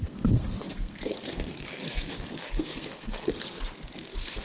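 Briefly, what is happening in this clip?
River water running over a shallow gravel bed and wind gusting on the microphone. Irregular low knocks and rumbles come from the rod and reel being handled while a hooked salmon is played.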